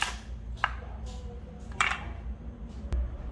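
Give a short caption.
Knife cutting into noni fruit.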